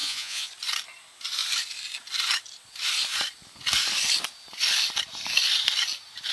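Hand trowel scraping and levelling packed soil in an excavation unit: repeated short rasping strokes, about one or two a second.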